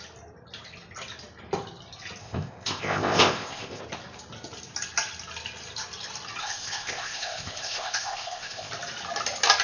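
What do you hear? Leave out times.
Tap water running into a steel pot and a stainless steel sink while dishes are washed by hand, with clinks and knocks of steel utensils against each other and the sink.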